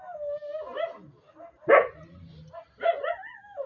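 A dog whining in long, drawn-out tones that slide in pitch, with one sharp, loud bark about two seconds in.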